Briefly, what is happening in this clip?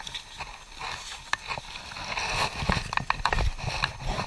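Scuffing, rustling and knocking of a climber's clothing, shoes and hands on rope and dirt, picked up close by a chest-mounted action camera, with irregular low thumps.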